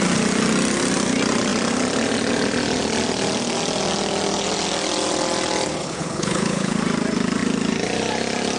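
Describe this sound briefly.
Minibike engines racing, their pitch rising and falling as the bikes accelerate and ease off around the bend.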